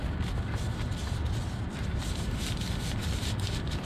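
Wind buffeting the microphone, a steady low rumble, with faint crinkling rustles between about two and four seconds in as a PVA bag is handled.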